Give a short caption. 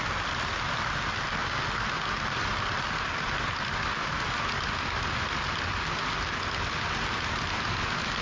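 HO-scale model trains running on sectional track: a steady rattling hiss of metal wheels rolling over the rails and joints.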